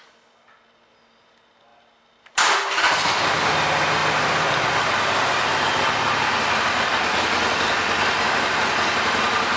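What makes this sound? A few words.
motorcycle engine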